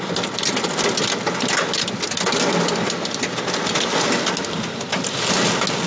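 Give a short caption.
Heavy storm rain and hail pelting the car's roof and windshield, heard from inside the car: a dense, irregular patter of sharp hits, a few louder than the rest.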